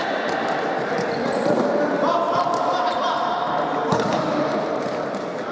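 Futsal ball being kicked and bouncing on the hard floor of an indoor sports hall, a string of sharp knocks that ring in the hall, the loudest about three and a half seconds in. Players' voices shout over it.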